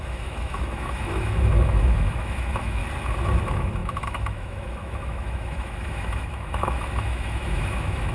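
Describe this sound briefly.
Airflow rushing over the microphone of a camera mounted on a hang glider in flight.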